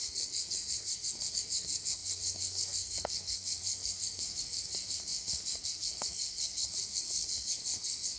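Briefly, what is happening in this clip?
Chorus of cicadas.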